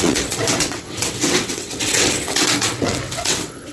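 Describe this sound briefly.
A loft full of Turkish play pigeons (oyun kuşu) cooing, with short flurries of wing flapping as birds flutter up and land.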